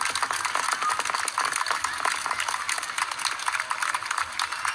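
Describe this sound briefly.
Fireworks display with dense, irregular crackling from the bursting shells, over a crowd's voices.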